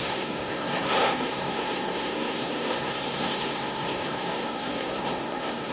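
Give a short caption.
Pork chops sizzling steadily on a stainless-steel grill grate over hot charcoal.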